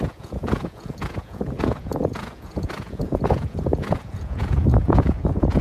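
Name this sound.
horse hooves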